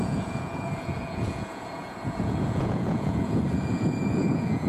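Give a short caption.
Class 66 diesel-electric locomotive's two-stroke V12 engine running as the locomotive moves slowly through the yard on a shunting move.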